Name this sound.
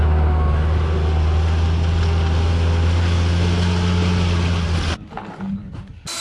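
angle grinder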